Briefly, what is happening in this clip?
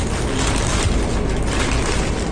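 Thin plastic bag crinkling and rustling as it is pulled off a new cooler fan motor, with a few light clicks from the motor being handled.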